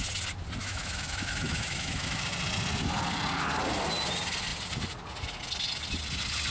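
Sandpaper, 1000 grit, rubbed by hand over feather-fill polyester primer on a steel truck cab: an irregular rubbing hiss that swells and fades with the strokes, over a low rumble.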